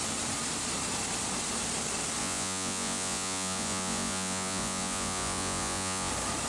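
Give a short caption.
Diesel engines of MAN trucks with grain trailers running as they drive slowly by, over a steady hiss.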